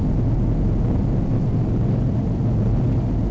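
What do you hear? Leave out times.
Airliner engines and cabin noise heard from inside the passenger cabin: a loud, steady low hum.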